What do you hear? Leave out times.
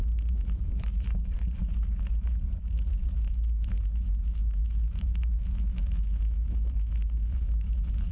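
Wind buffeting the microphone of a camera carried on a moving bicycle: a loud, steady low rumble, with scattered small clicks and rattles over it.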